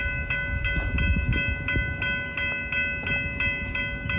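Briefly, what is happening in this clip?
A loaded freight train of tank cars rolling steadily past, its wheels rumbling on the rails with a few heavier swells. A steady high ringing tone runs over the rumble.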